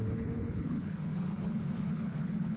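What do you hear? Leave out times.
Single-seater race car's engine running hard, heard on board at speed, its note rising and falling as the car accelerates and lifts through the corners, with wind rushing over the car.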